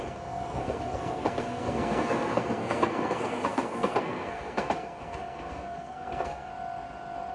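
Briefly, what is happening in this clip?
Japanese level-crossing alarm ringing steadily while a Meitetsu train passes over the crossing.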